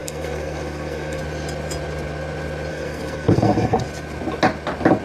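Stick welding machine humming steadily with the arc off, then four or five sharp knocks in the last couple of seconds.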